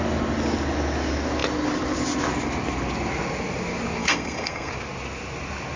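Low steady machinery hum with two sharp knocks, the second louder, as someone climbs onto a metal forklift.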